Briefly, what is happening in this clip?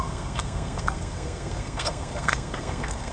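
Close-up eating sounds: chewing with small clicks of the mouth and fingers on food.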